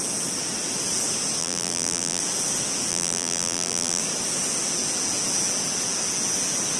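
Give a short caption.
Windy mountain ambience.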